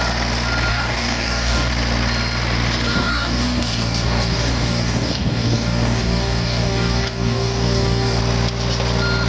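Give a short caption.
John Deere 35G compact excavator's diesel engine running steadily under work.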